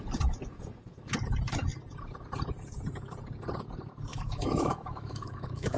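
1992 Aprilia Classic 50 two-stroke moped riding slowly: uneven low rumble of engine and road with a few scattered knocks, no steady engine tone standing out.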